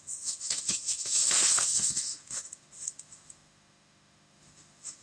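A vinyl LP being slid out of its paper sleeve and record jacket: a run of rustling and scraping paper and card that stops about two and a half seconds in.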